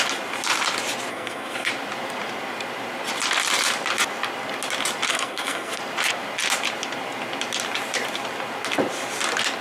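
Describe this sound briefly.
Plastic zipper storage bag crinkling in repeated bursts, with small clicks, as whole horse mackerel are slid into it and the bag is handled.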